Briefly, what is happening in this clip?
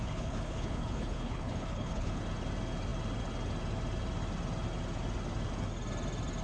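Helicopter cabin noise in flight.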